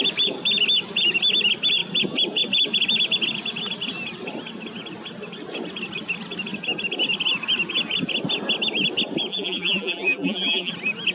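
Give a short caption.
A flock of birds calling without a break, a dense, fast chatter of high notes. Low splashing and water noise sit underneath.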